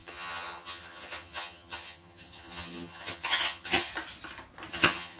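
Blue Yeti microphone being pried out of its tight polystyrene foam packing insert: foam rubbing and creaking against the microphone body, with irregular scratches and sharp clicks that grow louder near the end.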